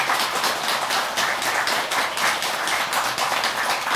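An audience applauding: many hands clapping, dense and steady.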